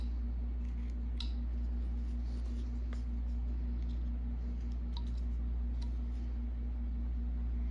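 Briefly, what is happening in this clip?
Small carving knife whittling a wooden carving by hand: scattered short slicing snicks and scrapes as chips come off.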